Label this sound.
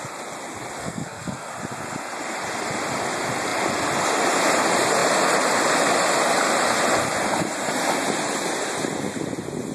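ocean surf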